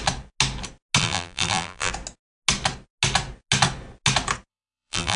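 Computer keyboard keystrokes: short, faint clusters of key clicks, about two a second, with silence between them. They are the Ctrl+Alt+Space shortcut being pressed to toggle Blender's view between full screen and normal.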